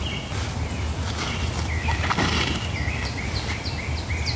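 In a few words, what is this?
bird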